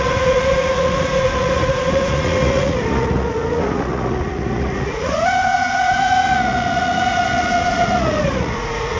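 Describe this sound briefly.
Brushless motors and propellers of a 5-inch FPV racing quadcopter (BrotherHobby Returner R5 2306 2650kv motors on a 5S battery), heard through the onboard camera.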